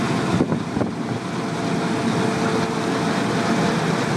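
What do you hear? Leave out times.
Claas Lexion 600 combine harvester running steadily under load while harvesting and unloading wheat, a dense machine drone with engine tones that grows gradually louder.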